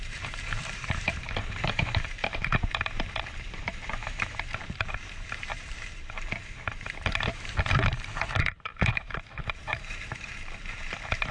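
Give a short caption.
Skis hissing and scraping over snow at speed on a downhill run, with wind rushing over the camera and many small crackles of the edges on the snow.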